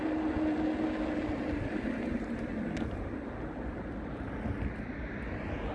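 Steady street traffic noise with a low rumble of wind on the microphone, a steady engine hum that fades out about halfway through, and a vehicle passing close by at the very end.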